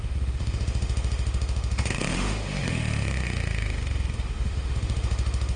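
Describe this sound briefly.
Yamaha NMAX 155 scooter's single-cylinder engine running through an aftermarket OPP Podium power pipe exhaust. It idles steadily and is revved several times, the note rising quickly and falling back to idle each time.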